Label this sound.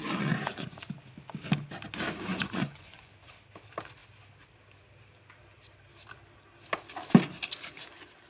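bubble wrap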